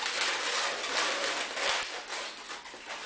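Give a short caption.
A long white latex modelling balloon squeaking and rubbing under the hands as it is twisted into bubbles: a busy, unbroken run of rubbery squeaks and scrapes.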